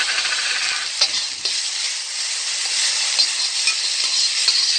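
Bean sprouts, onions, peas and carrots sizzling in hot oil in a steel wok, loudest right at the start as the mixed vegetables go in. A metal spatula scrapes and knocks against the wok several times as they are stir-fried.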